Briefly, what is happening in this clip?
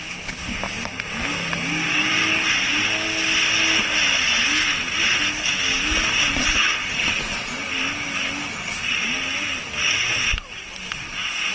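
Jet ski engine running at speed, its pitch rising and falling again and again, over the rush of wind and water spray.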